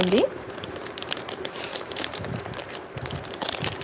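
Plastic packaging crinkling as it is handled: an uneven run of small crackles and clicks.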